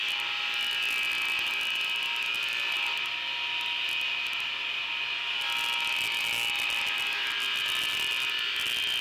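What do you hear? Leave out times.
Table saw with a 28-tooth combination blade ripping a thin strip off a pine 2x3 stud: a steady high whine with the rasp of the blade cutting wood.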